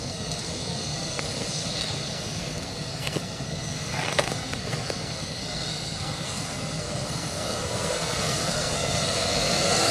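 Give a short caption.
Twin Honeywell TFE731-5B turbofan engines of a Yak-40 testbed, heard as a faint whining jet noise during landing and runway rollout.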